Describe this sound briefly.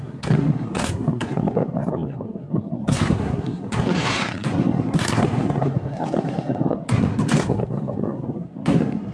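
Aerial fireworks fired at close range from a barge.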